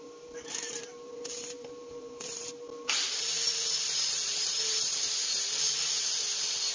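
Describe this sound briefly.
Angle grinder with a flap disc grinding steel held in a bench vise, with a high whine over the grinding noise. It runs in two stretches.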